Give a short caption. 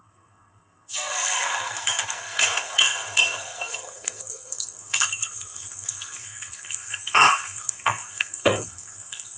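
Beaten eggs whisked in a bowl with rapid, even strokes, in two spells with a short break between them.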